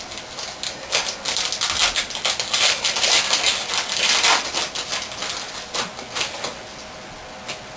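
Cardboard hockey trading cards being shuffled and flicked through by hand: a quick, irregular run of papery clicks and rustles that thins out near the end.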